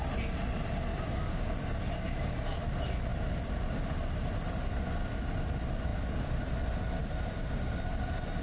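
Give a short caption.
JR West 223 series 2000 electric train running at speed through a tunnel, heard from behind the driver's cab: a loud, steady rumble of wheels on rail with a faint steady hum.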